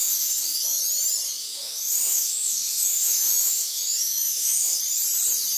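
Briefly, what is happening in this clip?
Several Eurosport-class 1/32 slot cars lapping the track, their small electric motors whining high and overlapping, each pitch sweeping up and down over and over as the cars speed up and slow for the corners.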